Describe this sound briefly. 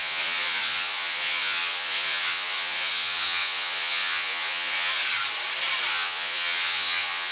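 Angle grinder fitted with a sanding disc running continuously while it grinds and sands a wooden spoon blank. The motor's whine repeatedly dips and rises in pitch as the disc is pressed into the wood and eased off.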